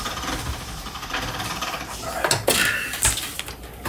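Light handling noises of clay sheets being moved on a work table, with one sharp click a little after three seconds in as a rolled sheet of clay is set down.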